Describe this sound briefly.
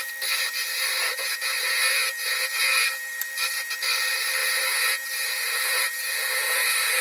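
Small wood lathe turning a thin spindle while a hand-held turning tool, reground from a worn 3/8 in gouge, cuts it: a rough scraping hiss of wood being shaved that swells and eases as the tool is worked, over one thin steady tone.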